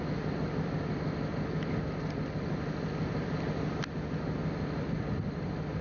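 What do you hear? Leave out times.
A steady low engine hum, like a vehicle idling, that holds an even pitch.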